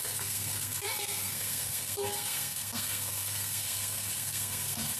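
Broccoli florets blanching in a stainless wok of boiling water: a steady bubbling noise. A metal utensil stirring knocks against the wok several times, and the loudest, ringing clink comes about two seconds in.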